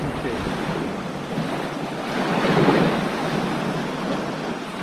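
Small waves lapping in shallow bay water, with light wind on the microphone; the wash swells and eases a couple of times.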